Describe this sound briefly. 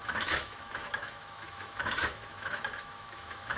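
Thompson automatic platen press running empty under its single-phase electric motor, clattering in a steady rhythm.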